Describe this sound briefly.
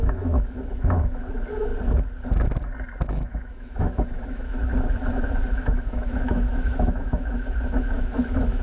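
Wind buffeting a boat-mounted camera's microphone while an RS800 skiff dinghy sails fast through chop, with water rushing past the hull and spray and waves slapping against it in sudden hits. A thin steady whine comes and goes.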